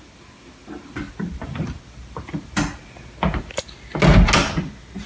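A door being handled: a scatter of light clicks and knocks, then a louder knock and rattle with a low thud about three and a half seconds in.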